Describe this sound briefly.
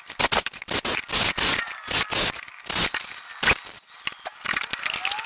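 Plastic hubcaps being handled and knocked about on a workbench: a steady patter of clicks and clacks.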